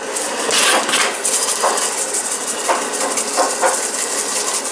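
Dried Italian seasoning shaken from a shaker jar over a pan of raw vegetables: faint, short rattles and pattering of the herbs at irregular intervals, about one a second.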